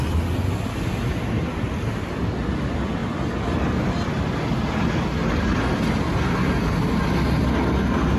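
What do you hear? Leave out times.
Jet airliner passing overhead after take-off.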